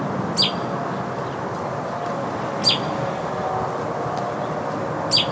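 Robin giving short, sharp, high calls that each sweep downward in pitch: four calls, the last two close together about five and a half seconds in, over steady low background noise.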